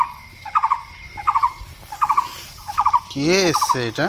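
A bird calling over and over: short, quick calls repeating about once every three-quarters of a second. Near the end a louder cry rises and falls in pitch.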